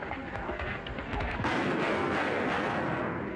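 A rapid string of five revolver shots from about halfway through, run together into one continuous blast with no clear gaps, on an old, noisy film soundtrack.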